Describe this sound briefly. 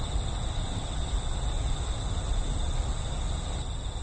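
Night-time crickets trilling steadily in a continuous high chorus over a constant low rumble.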